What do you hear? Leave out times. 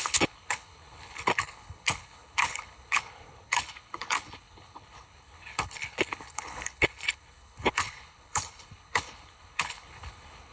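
Wood being chopped with an axe or hatchet.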